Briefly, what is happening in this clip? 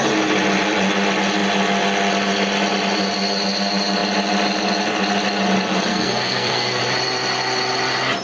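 Metal lathe running while a 10.5 mm twist drill in the tailstock chuck drills into a cast cylinder cover: a steady motor hum with the hiss of the cut.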